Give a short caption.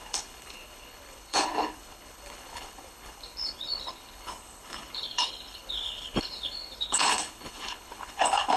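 Light metallic clicks and clinks of small clutch parts from a five-spring Burman motorcycle clutch being handled: nuts and springs from the pressure plate being taken off and dropped into a plastic tray.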